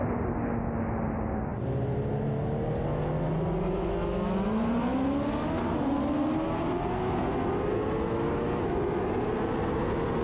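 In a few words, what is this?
car engine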